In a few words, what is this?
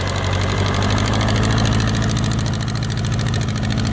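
aircraft engine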